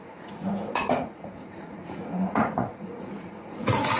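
Metal spoon clinking against a stainless steel mixing bowl: three separate sharp clinks, then quicker tapping and scraping near the end as the spoon starts beating an egg.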